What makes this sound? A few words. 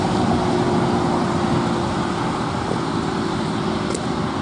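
siren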